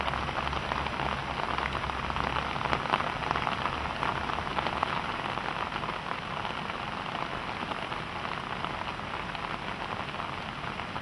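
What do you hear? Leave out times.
Steady rain falling on large Alocasia leaves and the surrounding foliage: an even, dense hiss made of many small drop hits.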